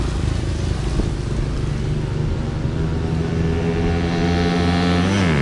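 A GPX Rato Esquire 250 motorcycle with a Keihin 28 mm carburettor approaches at speed on a flyby test. Its engine grows louder, then drops in pitch as it passes about five seconds in. At the start, the engine of a passing motorcycle tricycle is mixed in.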